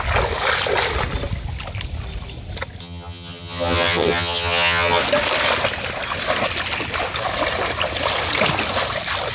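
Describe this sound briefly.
Water splashing as a person wades through shallow, weed-choked water, in three long stretches separated by two short quieter pauses.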